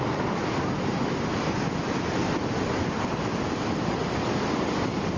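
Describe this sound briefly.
Ocean surf breaking close by and washing up over the sand, a steady wash of noise with no let-up, with wind buffeting the microphone.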